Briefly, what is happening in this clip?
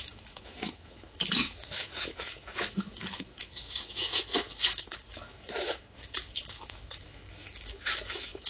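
Cooked red snow crab shells and legs being cracked and pulled apart while eating, with irregular sharp snaps and clicks.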